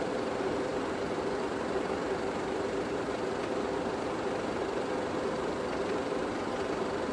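Steady mechanical drone: an even hiss with a constant low hum, unchanging throughout.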